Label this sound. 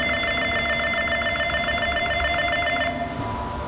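ride bell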